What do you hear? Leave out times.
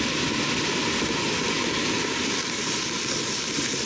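N gauge model trains of Keihan 1000 series and 7200 series electric cars running on plastic canted track: a steady rolling hiss and fine rattle of the small wheels and motors.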